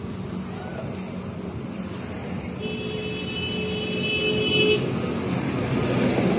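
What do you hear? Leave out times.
Road traffic passing steadily.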